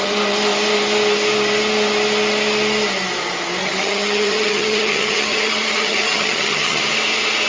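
Electric kitchen blender switched on and running with a steady motor whine. The motor pitch sags briefly about three seconds in, then picks back up.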